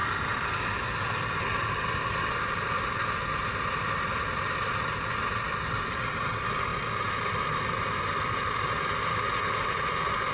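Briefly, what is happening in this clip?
Receiver static from a Cobra CB radio tuned to channel 19: a steady hiss with faint fixed tones and no voice coming through, an unanswered call.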